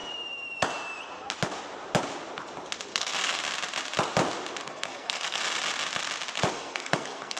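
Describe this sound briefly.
Fireworks display: repeated sharp bangs of shells bursting.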